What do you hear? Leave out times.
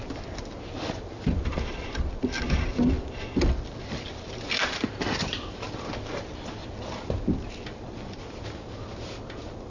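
Wooden poles knocking and thumping as they are handled and laid on a log cabin roof: a handful of scattered knocks.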